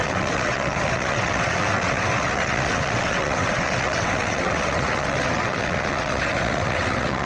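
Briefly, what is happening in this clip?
Rock crushing and screening plant running: crusher, vibrating screen and belt conveyors processing stone, a loud, steady, unbroken mechanical din.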